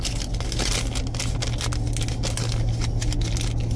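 A paper receipt rustling and crinkling as it is handled in the fingers, in short irregular crackles over a steady low hum.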